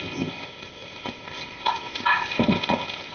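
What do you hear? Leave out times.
Metal spoon scraping and tapping against a frying pan while fried shallots and garlic are emptied into a soup pot.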